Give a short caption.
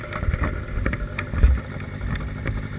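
Polaris 600 RMK snowmobile's two-stroke engine idling steadily.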